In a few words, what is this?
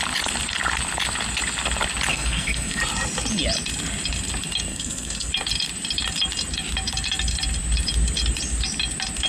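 frying egg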